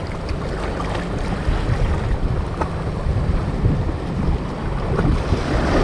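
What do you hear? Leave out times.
Wind buffeting the microphone over waves washing and splashing against shoreline rocks.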